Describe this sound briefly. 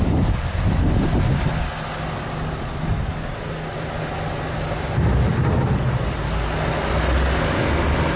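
2022 Audi A3 35 TFSI's 1.5-litre turbocharged four-cylinder idling steadily, heard from outside the car.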